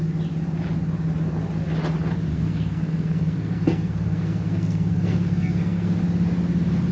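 A steady low engine hum, as from a motor vehicle running, with a sharp thump at the very start and a few faint clicks scattered through.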